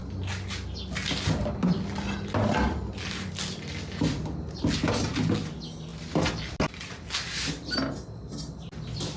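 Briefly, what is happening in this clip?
Scattered knocks and clatter as a pot, a plastic colander and steel bowls are handled and moved about a stainless steel sink.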